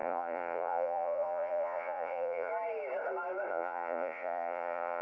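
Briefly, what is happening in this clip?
Single-sideband amateur radio voices on the 40 m band, received by a Yaesu FT-818 and played through a small Bluetooth speaker: thin, narrow-band speech over steady background hiss. At times the voices slide in pitch as the radio is retuned across the band.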